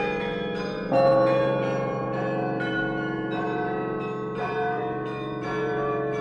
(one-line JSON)
{"title": "Nivelles, Belgique - Nivelles carillon", "date": "2010-10-08 15:05:00", "description": "Recording of a carillon concert in the Nivelles collegiale church. Performer is Toru Takao, a japanese master of carillon living in Germany. He's playing Danse Macabre from Saint-Saëns.", "latitude": "50.60", "longitude": "4.32", "altitude": "101", "timezone": "Europe/Brussels"}